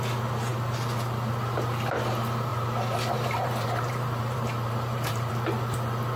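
A ladle stirring beef broth in a cooking pot, with one sharp knock against the pot about one and a half seconds in and a few lighter knocks and scrapes after it, over a steady low hum.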